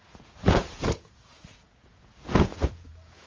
Body falls made by my arms and some cloth